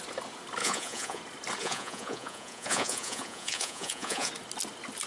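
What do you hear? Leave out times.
Irregular light clicks and taps of hands handling a coaxial antenna cable and working its connector with small hand tools.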